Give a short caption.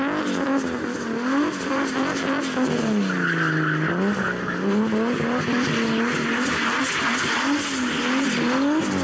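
Mercedes saloon rally car drifting, its engine revving up and down over and over with the tyres squealing and skidding.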